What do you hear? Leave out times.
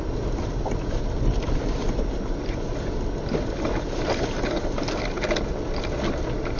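Inside the cabin of a four-wheel-drive vehicle crawling along a rough dirt track: a steady low rumble of engine and tyres, with constant small rattles and knocks from the body jolting over the ruts.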